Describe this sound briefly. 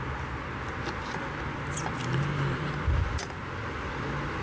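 Several sharp clicks and taps of a steel saw blade against the plastic housing of a Black & Decker power handsaw as the blade is handled and slid into its slot.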